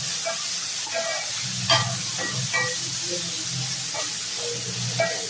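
Chopped onions, curry leaves and green chillies sizzling in oil in a non-stick kadai while a wooden spatula stirs them, scraping across the pan, with one sharp knock about one and a half seconds in.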